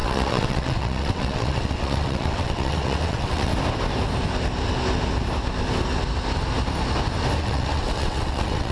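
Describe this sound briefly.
Steady wind and road rumble from riding a Honda Lead scooter at speed through traffic, the scooter's engine running under the wind.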